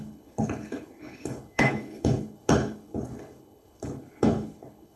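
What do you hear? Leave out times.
A metal spoon stirring dry ground spice mix in a glazed ceramic bowl.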